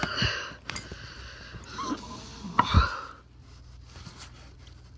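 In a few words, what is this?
human breathing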